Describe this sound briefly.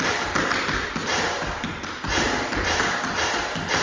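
Metal tap shoes striking a hard studio floor in a fast, continuous run of taps and shuffles during a tap routine.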